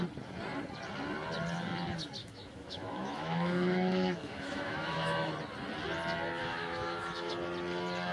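Engine of a giant-scale Extra 330SC radio-controlled aerobatic model in flight. Its drone swells, fades and shifts in pitch with the throttle and manoeuvres, loudest about three and a half seconds in, then held steady for a few seconds near the end.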